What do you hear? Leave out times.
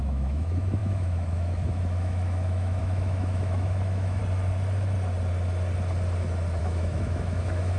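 Komatsu D51P crawler bulldozer's diesel engine running steadily under load as it pushes earth.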